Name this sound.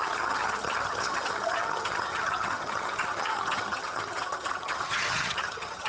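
applause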